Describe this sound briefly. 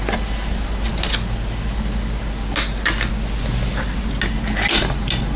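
Plastic CD jewel case being handled: the disc going onto the case's centre hub and the case being closed, heard as a series of sharp plastic clicks and taps.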